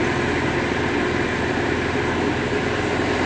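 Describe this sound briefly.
Car driving, heard from inside the cabin: a steady engine and road drone with a low hum.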